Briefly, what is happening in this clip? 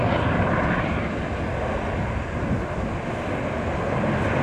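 Eurofighter Typhoon's twin EJ200 turbofans running in full reheat (afterburner) as the jet powers out of slow flight.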